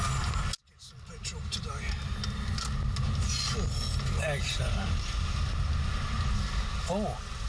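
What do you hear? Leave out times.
Road noise inside a moving car's cabin: a steady low rumble of engine and tyres.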